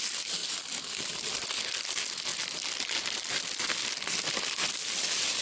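Clear plastic bread bag crinkling and rustling as it is handled close up, a dense crackle that stops just before the end.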